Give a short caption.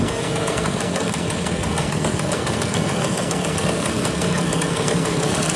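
Small vintage single-cylinder motorcycle engine running steadily at low revs as the bike rides slowly past close by.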